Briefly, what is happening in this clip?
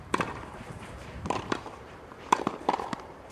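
Tennis rally.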